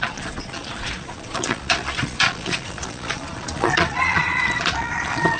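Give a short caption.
Metal spatula clinking and scraping against an aluminium pot and wok while pieces of duck are stirred, in a string of sharp knocks.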